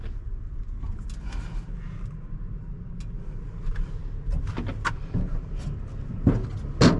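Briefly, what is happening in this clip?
Scattered knocks and clicks of someone moving about in a switched-off Cat 730 articulated dump truck cab and handling its door.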